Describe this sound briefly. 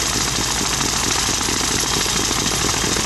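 CH-46E Sea Knight tandem-rotor helicopter running with its rotors turning: a steady, rapid blade chop with a thin high whine.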